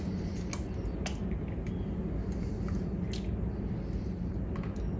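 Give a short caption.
Thick raisin pie filling bubbling in a stainless saucepan as it is stirred with a silicone spatula: scattered soft pops and squelches over a steady low hum, the cornstarch-and-sugar mix thickening on the heat.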